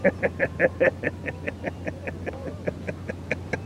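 A man laughing: a long run of short "ha" bursts, about five a second, loudest at the start and tailing off.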